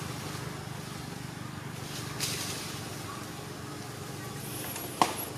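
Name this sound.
rumble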